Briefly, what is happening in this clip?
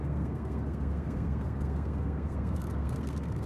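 Airbus A320 cabin noise in flight: the steady, unbroken rumble of the jet engines and rushing air, heaviest in the low end.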